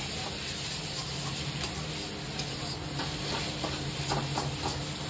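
Noodles stir-frying in a metal wok, sizzling steadily as a metal spatula tosses them, with a few sharp clicks and scrapes of the spatula against the pan.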